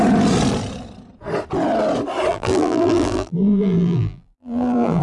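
A tiger roaring: one long roar, then a run of shorter roars in quick succession, then two shorter calls that drop in pitch near the end.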